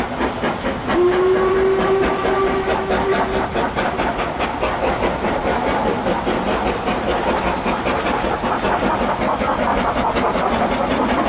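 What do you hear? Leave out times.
LMS Stanier Black Five 4-6-0 steam locomotive pulling away from a stand.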